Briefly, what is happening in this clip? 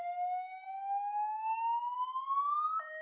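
Simplex fire alarm speaker strobe sounding an EST-style voice-evacuation slow whoop: a short beep.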